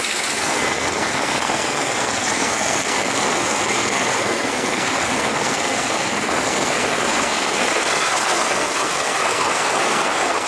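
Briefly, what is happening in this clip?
Turbine engines and rotors of military rotorcraft running: first a CMV-22B Osprey tiltrotor on deck and climbing away.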